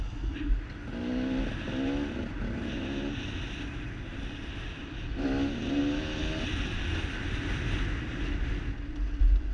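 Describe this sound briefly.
Dirt bike engine revving hard and shifting up through the gears, its pitch climbing and dropping again in repeated runs, under heavy wind noise on the helmet-mounted microphone. A few sharp thumps from bumps in the track.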